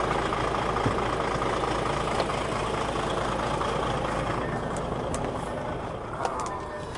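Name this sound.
truck engine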